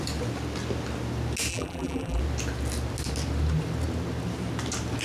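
Crab shells being cracked and picked apart while eating: one sharp crack about one and a half seconds in, then a few faint clicks and snaps.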